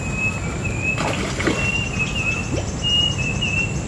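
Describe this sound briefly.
Outdoor ambience in weedy undergrowth: a steady low rumble under a continuous high insect whine.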